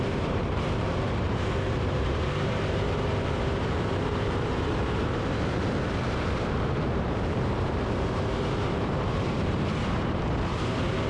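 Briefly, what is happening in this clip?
305 winged sprint car's V8 engine running hard on a dirt oval, heard loud from inside the open cockpit.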